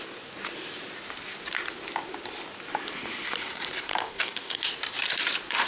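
Paper pages of a printed Quran being handled and turned: soft scattered clicks and rustles that thicken into a quick flurry over the last two seconds.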